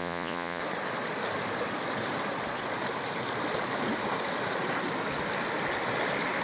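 River water running through an open channel between shelves of ice, a steady rush of turbulent flow.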